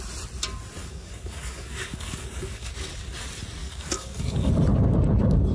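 Gloved hands scrubbing soapy dishwashing liquid over an aluminium pot: a soft, even rubbing with a few light knocks. Near the end comes a louder, low rushing of air as a hand fan is waved over a crackling wood fire.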